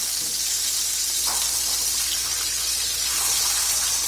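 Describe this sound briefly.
Hot oil sizzling steadily in a nonstick frying pan.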